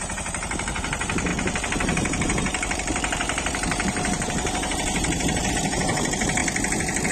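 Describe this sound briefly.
Small farm tractor engine running steadily under load, pulling wooden blade hoes between crop rows.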